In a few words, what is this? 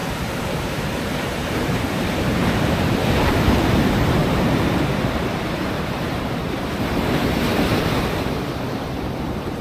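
ocean waves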